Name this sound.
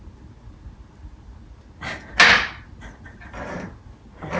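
chess piece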